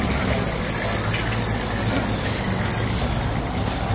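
A vehicle engine idling steadily, a low, even hum.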